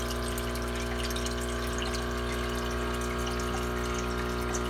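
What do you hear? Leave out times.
Hang-on-back aquarium filter running: a steady motor hum with water trickling back into the tank.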